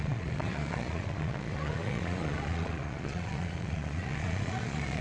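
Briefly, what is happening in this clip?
Steady low rumble of street traffic, with indistinct voices mixed in.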